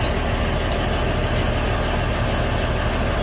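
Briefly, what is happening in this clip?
Steady mechanical hum of locomotives running at a station as an ED90 rack electric locomotive creeps up to couple onto the train.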